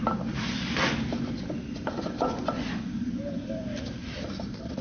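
Small clicks and knocks of hands handling parts at a motorcycle's rear wheel hub, with one sharper knock about two and a half seconds in, over a steady low hum.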